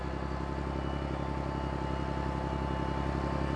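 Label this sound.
tractor engine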